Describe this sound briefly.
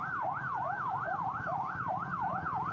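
A siren in a fast yelp.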